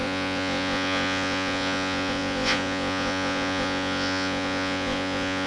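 Challenger II ultralight's engine idling with the propeller turning, a steady, even hum. A single sharp click about two and a half seconds in.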